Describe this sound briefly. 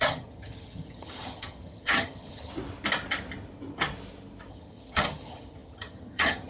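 Sharp metallic clicks, about eight at irregular intervals, from a CR Serrature 6+6 lever lock being worked with a lever pick: the small click of the lock's anti-picking system engaging as a lever drops into its anti-pick position.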